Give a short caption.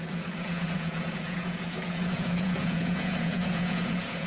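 1974 Mercury 4 hp single-cylinder two-stroke outboard running steadily in a test barrel, sounding healthy.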